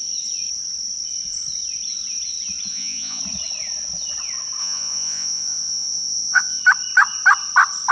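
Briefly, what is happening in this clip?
Wild turkey calling.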